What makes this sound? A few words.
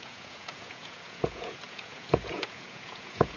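rain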